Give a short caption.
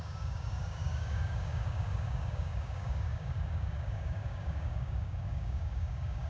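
Airbus A320's jet engines spooling up to takeoff power.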